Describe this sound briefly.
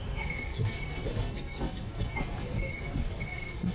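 Passenger train wheels clattering over rail joints and points as the train runs through a station approach.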